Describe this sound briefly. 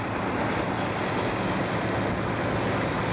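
Several diesel-electric freight locomotives working together run steadily past at close range, hauling a double-stack container train, with wind on the microphone.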